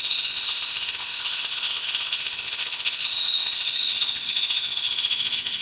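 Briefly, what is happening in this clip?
Model diesel locomotive running.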